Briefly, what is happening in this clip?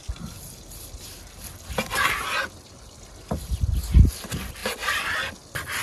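Knife cutting raw lamb on a wooden cutting board: wet slicing and scraping with scattered sharp knocks of the blade and meat on the board.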